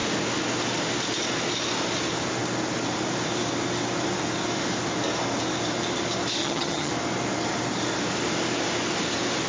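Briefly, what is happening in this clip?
Steady factory machinery noise with a constant hum, and a few faint light clicks of metal tubes being slotted into a corrugated radiator fin core.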